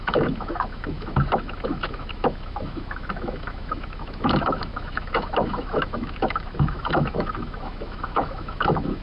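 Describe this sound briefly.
Small choppy waves lapping and slapping irregularly against a kayak's hull right under the bow, with frequent sharp knocks over a steady wash of water.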